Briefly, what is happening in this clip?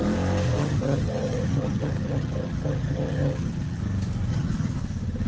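ATV engine running under throttle.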